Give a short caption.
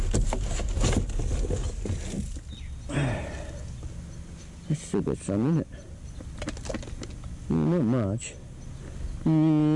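Rummaging through a plastic wheelie bin: bin bags rustling and glass bottles clinking and knocking as they are handled, many sharp knocks in a row, with indistinct voices now and then.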